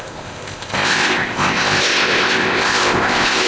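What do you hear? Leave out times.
Monster truck engine revving hard.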